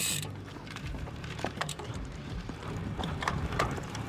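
Road bike setting off: a short scuffing hiss at the start, then a few sharp mechanical clicks, typical of cleats snapping into clipless pedals and the freehub ratchet ticking. The loudest click comes near the end.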